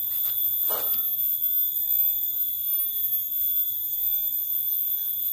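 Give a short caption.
Cicadas droning: a steady, unbroken high-pitched whine, with a few faint clicks.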